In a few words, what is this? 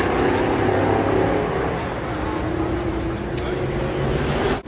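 race car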